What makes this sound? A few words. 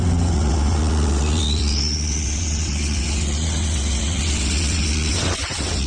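diesel engine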